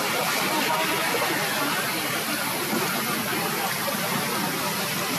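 Steady outdoor background hiss, with a few faint soft sounds beneath it.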